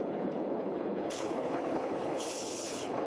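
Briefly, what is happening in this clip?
Sprague-Thomson metro train running through the tunnel, a loud steady rumble of wheels and motors heard from on board.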